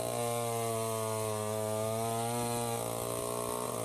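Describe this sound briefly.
McCulloch MAC 10-10 two-stroke chainsaw cutting through logs at high revs, its pitch sagging under load in each cut and rising again.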